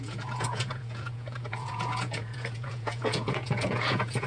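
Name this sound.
quail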